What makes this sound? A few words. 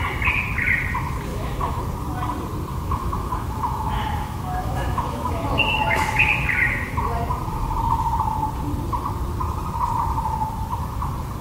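bird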